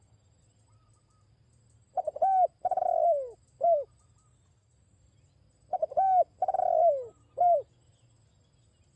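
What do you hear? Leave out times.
Spotted dove (tekukur) cooing.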